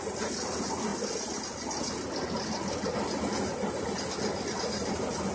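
Belt-driven multicrop thresher running under load, its threshing drum and blower fans making a steady, dense mechanical clatter as crop is fed through and straw and chaff are blown out.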